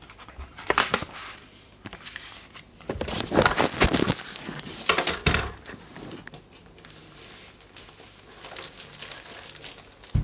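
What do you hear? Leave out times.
Thin plastic packaging wrap crinkling and rustling in irregular bursts as it is handled and pulled off a bathroom scale, with an occasional knock.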